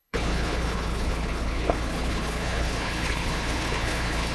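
Gas engine of an Eastonmade Ultra hydraulic log splitter running steadily, with a single sharp click about two seconds in. The audio cuts out for a moment right at the start.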